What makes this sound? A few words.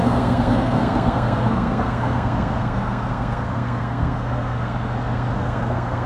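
traffic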